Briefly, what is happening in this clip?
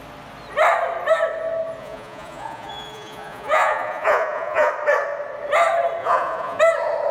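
Several dogs barking and yipping repeatedly in short bouts.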